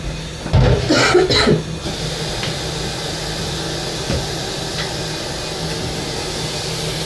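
A few loud, short, sharp sounds about half a second in, then a kitchen tap running steadily, water filling a water-filter jug.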